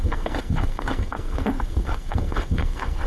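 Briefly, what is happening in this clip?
Repeated biting and crunching of the hard blue coating of an ice cream bar on a stick, with chewing between bites: dense, irregular crackles and snaps.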